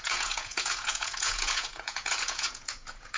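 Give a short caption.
A trading-card pack's wrapper crinkling and crackling as it is torn open and pulled apart.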